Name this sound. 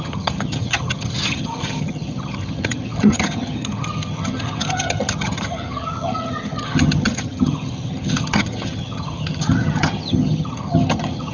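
screen protector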